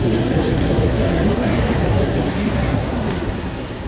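Ocean surf breaking and washing up a sandy beach, with wind buffeting the microphone; the rush eases off gradually in the last couple of seconds.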